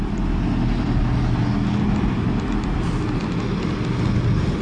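Steady low rumble of a running engine, with a faint humming pitch.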